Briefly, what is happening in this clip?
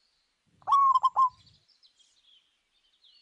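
Zebra dove (perkutut) cooing.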